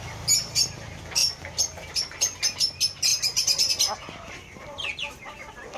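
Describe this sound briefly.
Chickens calling in wire-mesh aseel pens.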